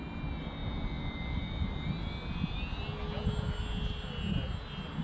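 High electric whine of a small RC plane's brushless outrunner motor (2205 size) and 6040 propeller in flight, its pitch drifting a little as the plane passes overhead. A low uneven rumble of wind on the microphone sits underneath.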